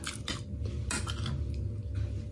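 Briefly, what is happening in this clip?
Close-miked chewing and mouth sounds of a person eating rice and roast pork, with sharp clicks of the spoon.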